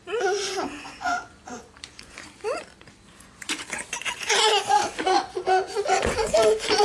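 Small girl laughing: a few short giggles at first, then a loud run of laughter from about halfway through.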